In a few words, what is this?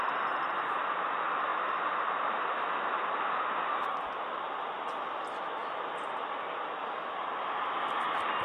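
noise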